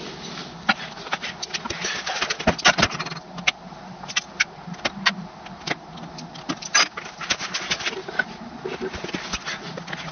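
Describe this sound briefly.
Small hand tools and loose parts being picked up and set down on a workbench: scattered faint clicks and clinks with light rustling.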